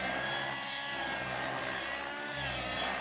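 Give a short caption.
Aeolus 50 nitro RC helicopter's two-stroke glow engine and rotor, flying in aerobatics, its pitch held briefly.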